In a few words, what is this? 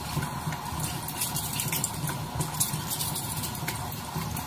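tap water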